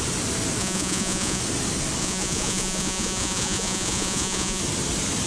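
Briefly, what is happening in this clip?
Steady loud rush of water pouring over a dam spillway and churning through whitewater rapids.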